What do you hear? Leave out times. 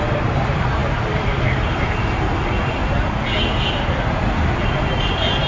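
Street ambience of a busy city road crowded with auto-rickshaws and motorcycles: steady traffic noise under a hubbub of many voices.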